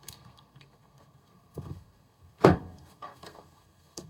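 A few small clicks and knocks from handling a 12 V diaphragm RV water pump and fitting wire connectors onto its pressure switch, the loudest a sharp knock about two and a half seconds in.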